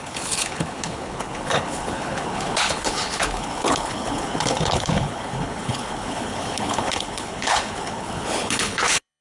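Scattered knocks and clicks of an aluminium steamer basket being handled and set about on the stovetop. After a brief cut, a steady hiss of water at a rolling boil in a large aluminium pot.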